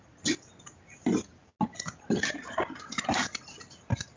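Footsteps on the wooden planks of a fishing pier at an easy walking pace, about five light knocks, roughly one a second.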